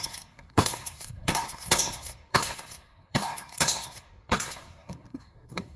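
Lever-action rifle firing rapid shots in cowboy action shooting, roughly one every two-thirds of a second, with steel targets ringing after the hits.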